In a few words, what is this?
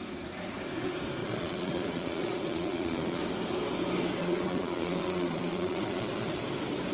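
train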